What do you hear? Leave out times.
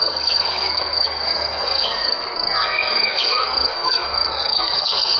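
A steady, rapidly pulsing high insect trill, with scattered bird chirps and calls over it.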